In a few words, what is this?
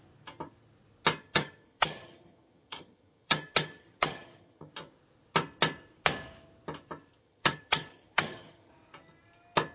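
hammer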